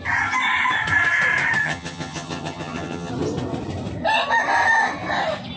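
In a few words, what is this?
rooster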